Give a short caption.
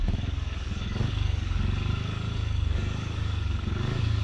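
Single-cylinder engine of a historic ESO 500 racing sidecar outfit under hard acceleration, its pitch rising and falling through the gear changes.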